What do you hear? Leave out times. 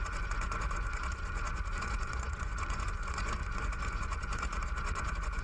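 Top Fuel hydroplane drag boat's supercharged V8 engine idling loudly and steadily at close range, with a deep rumble.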